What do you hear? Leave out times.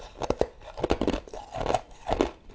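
Clear ice chunks being bitten and chewed: a dense, continuous run of loud crunches and cracks.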